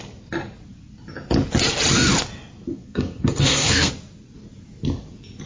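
A cordless driver spinning screws out of a plastic drill housing in two short runs, the second ending in a rising whine; small clicks of handling come between them.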